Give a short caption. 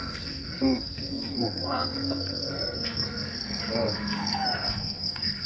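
Steady, high-pitched chorus of insects trilling on one even pitch, with a few faint short human calls from further off.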